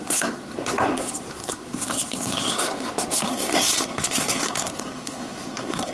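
Foil booster pack wrapper crinkling and tearing open in the hands, with trading cards rustling as they are handled, in irregular sharp crackles and rustles.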